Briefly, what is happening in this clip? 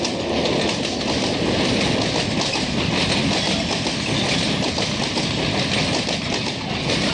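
A freight train of loaded and empty tank wagons passes close by, its wheels clattering steadily over the rail joints.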